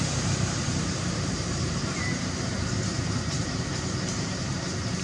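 Steady low rumbling background noise with no clear events in it.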